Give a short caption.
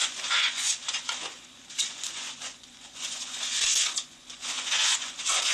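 Bubble wrap and a clear plastic bag being handled and pulled open, crinkling and rustling in irregular bursts.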